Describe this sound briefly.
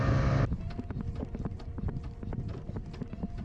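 A boat running fast across open sea.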